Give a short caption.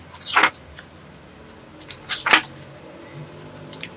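Paper pages of a sketchbook being turned one by one by hand.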